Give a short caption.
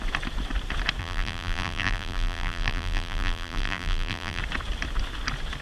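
Many runners' footsteps on tarmac as short, irregular taps, over the low rumble of a running stroller's wheels rolling on the road and wind buffeting the microphone.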